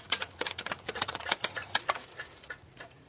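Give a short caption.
Solar string cables being pulled and handled among loft insulation.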